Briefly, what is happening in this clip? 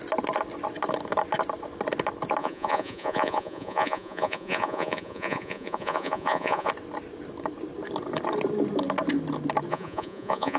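Plastic LEGO bricks and plates clicking and clattering as loose pieces are handled and pressed onto a build.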